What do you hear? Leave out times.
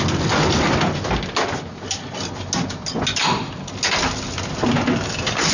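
Door hardware of an old manual Otis elevator being worked: the chain latch on the hoistway door rattles and clanks as it is unhooked, and the metal scissor gate is handled. Repeated sharp metal clicks and knocks.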